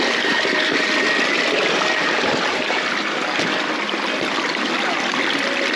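River water flowing steadily, an even wash of running water.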